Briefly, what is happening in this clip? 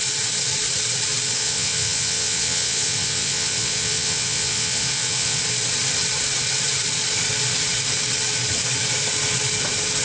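Sliced onions and carrots sizzling steadily as they fry in a stainless saucepan on an induction hob.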